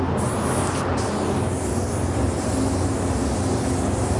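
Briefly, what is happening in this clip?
Gravity-feed automotive spray gun hissing steadily as it lays down a medium wet coat of metallic white base coat.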